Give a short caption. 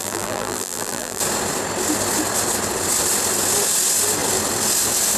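Plastic packaging and cloth rustling now and then as they are handled and folded, over a steady background hum.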